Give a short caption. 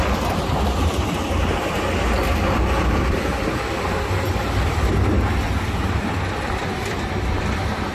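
Diesel engine of heavy earthmoving machinery running under load.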